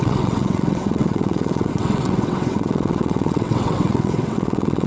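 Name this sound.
cat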